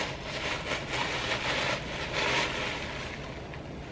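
Tissue paper rustling and crinkling as a small ornament is unwrapped from it, in several rustling bursts that fade out after about three seconds.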